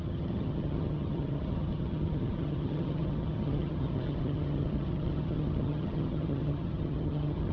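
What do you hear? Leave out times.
A car cruising at motorway speed: steady road and tyre noise with a low engine drone and a faint steady hum.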